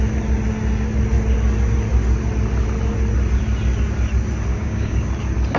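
Honey bees humming steadily around an open hive, a low even drone over a low rumble, with one short sharp knock near the end.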